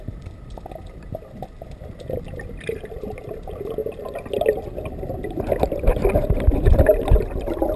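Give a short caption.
Muffled underwater sound through a camera housing: water moving and knocking against the housing.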